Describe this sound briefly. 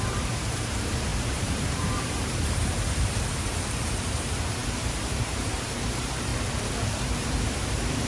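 Heavy tropical downpour: a steady hiss of rain pouring onto the street, under a low rumble of motorbike and car traffic on the wet road.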